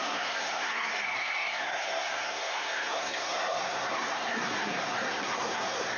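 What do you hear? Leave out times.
Steady rushing of wind on the microphone high up on a Ferris wheel, mixed with indistinct far-off voices from the amusement rides below.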